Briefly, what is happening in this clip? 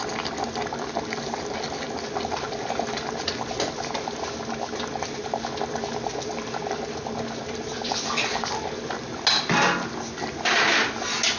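Large steel pot of curry base gravy simmering with a steady bubbling hiss.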